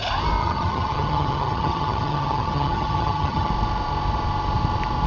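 DJI Phantom 2 quadcopter's four brushless motors and propellers spinning up on the ground and idling: a whine that rises briefly just after the start, then holds steady over a rushing propeller hiss.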